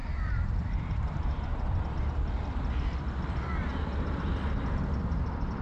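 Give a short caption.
Wind buffeting the microphone in a steady low rumble.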